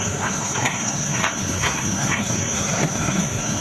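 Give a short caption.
Caterpillar 320D long-reach hydraulic excavator's six-cylinder diesel engine running steadily as the machine works. A steady high whine runs alongside, and a few sharp clanks come through.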